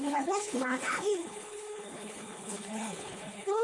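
A person's voice in short, softer phrases, speech or humming, with pauses between; no sound of the brushing stands out.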